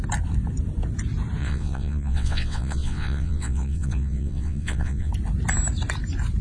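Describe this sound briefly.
Wind buffeting the microphone as a steady low rumble.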